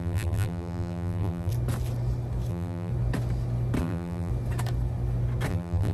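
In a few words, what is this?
equipment handling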